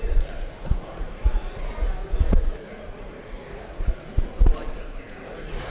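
A few dull thumps and knocks, the loudest about two seconds in and three more close together near the end, over a low murmur of voices in a large room.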